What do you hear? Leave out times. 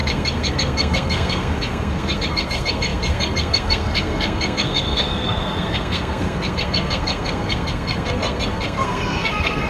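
Tailorbird calling: a few short high whistles.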